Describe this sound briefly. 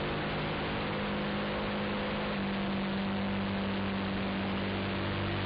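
Quarter-scale RC Piper J3 Cub's engine and propeller droning steadily in flight, heard from an onboard camera under the wing, with heavy wind rush over the microphone. The engine note steps slightly in pitch a few times.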